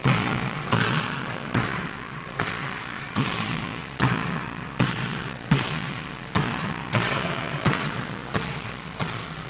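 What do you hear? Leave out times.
A basketball being dribbled on a gym floor.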